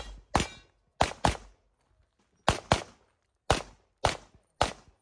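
Pistol shots fired in quick pairs, about ten sharp cracks in all, each with a short echo trailing off.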